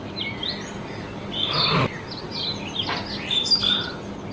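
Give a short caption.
Songbirds chirping: many short, high chirps and quick whistled glides, scattered and overlapping.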